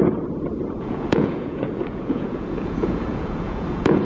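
Aerial fireworks bursting: three sharp bangs, the first about a third of half a second in, the next at about a second and a half, the last a little after four seconds, over a steady hiss of background noise.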